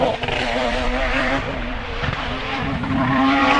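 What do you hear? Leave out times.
Open-cockpit sports prototype race car accelerating hard up a hill climb. The engine note rises and drops sharply again and again as it shifts up through the gears.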